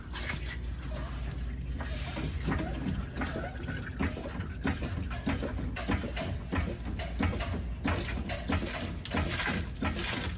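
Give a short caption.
Used engine oil from a Sprinter six-cylinder diesel pouring in a thin stream into a plastic drain pan full of oil, splashing and pattering irregularly throughout.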